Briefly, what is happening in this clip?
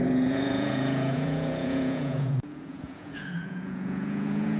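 Ford SN95 Mustang GT's V8 accelerating, its pitch rising.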